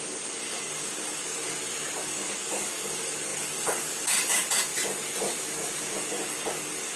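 Steady hiss of background noise with a faint low hum; about halfway through, three sharp clicks in quick succession, then a few soft, scattered taps, like small objects being handled on a desk.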